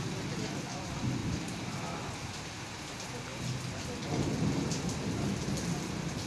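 Steady rain pouring down, with low rumbles of thunder swelling near the start and again about three and a half seconds in.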